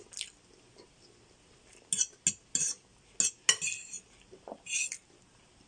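Metal fork scraping and clicking against a bowl while spaghetti is twirled: quiet at first, then a run of sharp clicks and short scrapes over about three seconds.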